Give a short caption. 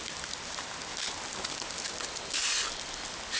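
A person's breathy exhalations: three short puffs of breath, the last and loudest with a little voice in it, over a quiet background with a few faint clicks.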